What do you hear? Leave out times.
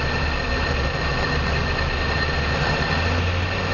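SK Modified race car engines heard loud and close from an in-car camera mic.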